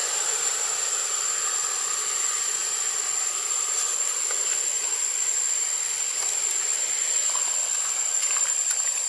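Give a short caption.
Outdoor ambience: a steady, high-pitched insect drone over a hiss.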